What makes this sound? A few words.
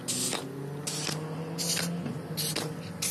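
nail gun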